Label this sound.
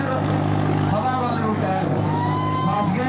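tractor engine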